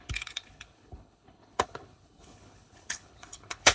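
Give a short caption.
A Canon A-1 film SLR body being handled in gloved hands: scattered small clicks and knocks of the camera's parts.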